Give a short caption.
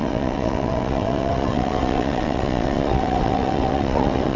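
Can-Am ATV's V-twin engine running at steady cruising throttle, its pitch creeping slowly upward as it gathers speed. A dense low rumble of wind and tyres on the dirt track runs under it.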